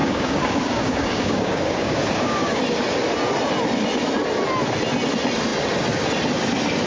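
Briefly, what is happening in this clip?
Freight train's cars (boxcars, covered hoppers and coil steel cars) rolling past close by at speed: a steady rumble with the clickety-clack of wheels over rail joints and a few short wheel squeals.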